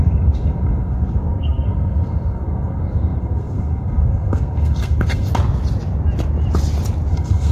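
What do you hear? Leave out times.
Tennis ball knocks of a point being played.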